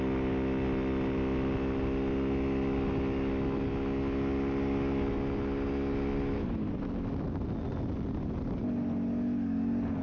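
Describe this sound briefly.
Can-Am Renegade 1000 XMR's V-twin engine at full throttle.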